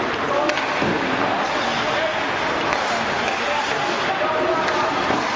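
Ice hockey practice din: a steady hiss of skates on the ice, scattered sharp clacks of sticks and pucks, and voices of players and coaches, reverberant in an indoor rink.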